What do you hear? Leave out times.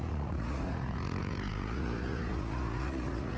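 Yamaha YFZ450R quad's single-cylinder four-stroke engine running loud and steady under load on a dirt trail, heard on board the quad.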